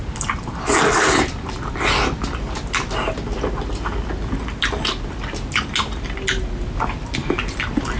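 Close-up chewing and biting of a soft pork skin roll, with many short wet mouth clicks and smacks. A louder rush of noise comes about a second in.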